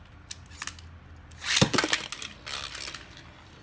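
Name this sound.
spinning top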